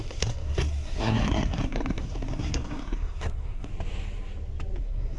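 Rustling and scattered sharp clicks, with a dense crackling patch about a second in, over a steady low hum.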